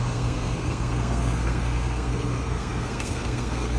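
A steady, low machine hum that holds the same pitch throughout.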